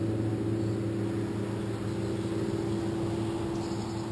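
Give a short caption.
A steady, low engine drone that slowly fades.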